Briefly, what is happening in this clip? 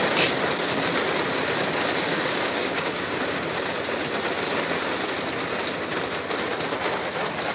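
Heavy rain hitting a car's roof and windows, heard from inside the cabin, with the low rumble of the car and traffic beneath.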